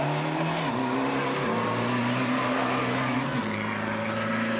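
Small hatchback rally car's engine running hard at high revs on a special stage, holding a steady pitch that steps down a few times.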